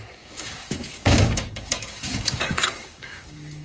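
Metal hand tools clanking and knocking against a boiler's gas valve and piping: one loud clank about a second in, then a few lighter knocks and scrapes.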